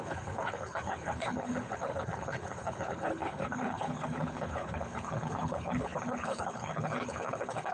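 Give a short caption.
Whole tilapia boiling hard in a metal pot: water bubbling at a rolling boil, a dense, irregular crackle of popping bubbles.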